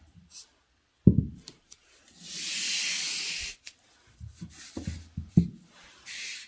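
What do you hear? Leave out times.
A sheet of calligraphy paper being handled on a desk: low thumps and knocks.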